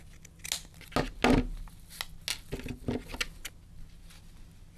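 Scissors snipping through two layers of felt with a paper template on top: a run of short, irregular cuts, the loudest about one and a half seconds in.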